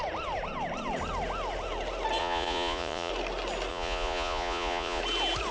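Siren sound, a fast rising-and-falling wail repeating about twice a second, pausing for a couple of seconds midway and then starting again. Under it is a steady rattle of plastic toy truck wheels rolling over paving.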